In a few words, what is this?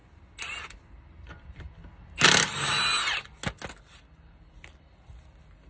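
impact wrench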